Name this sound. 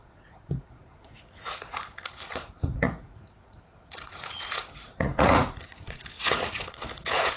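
card wrapper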